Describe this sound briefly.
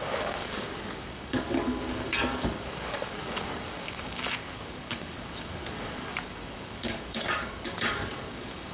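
Steel bicycle cassette cogs and spacers clicking and clinking as they are slid onto a rear hub's freehub body, with scattered sharp metal taps, a few of which ring briefly.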